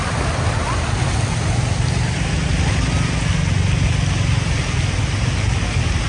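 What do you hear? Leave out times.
Fountain jets splashing down into a pool: a steady rushing patter of falling water.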